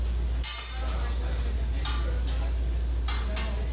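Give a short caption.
Restaurant griddle cooking: food sizzling on the flat-top over a steady low hum.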